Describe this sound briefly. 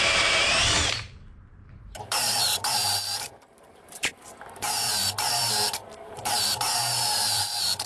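Cordless drill driving a 35 mm hole saw into a solid timber vanity top.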